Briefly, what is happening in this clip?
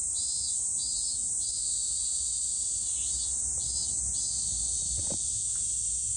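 Cicadas singing in summer trees: a steady high-pitched drone.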